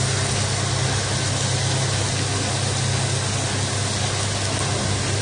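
Hot oil sizzling steadily in a pan as a tempering of dried red chillies, curry leaves and crushed garlic, pepper, cumin and asafoetida fries, with a steady low hum underneath.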